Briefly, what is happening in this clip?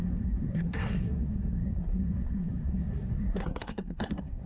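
Summer toboggan sled running fast down a metal trough track: a steady low rumble of the sled on the track, with a few sharp clicks and rattles along the way.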